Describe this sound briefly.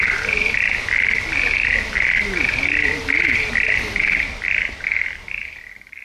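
A chorus of Schlegel's green tree frogs calling.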